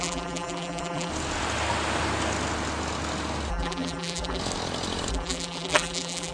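Heavy machinery's diesel engine running steadily with a low hum that shifts in pitch about halfway through. A single sharp knock comes near the end.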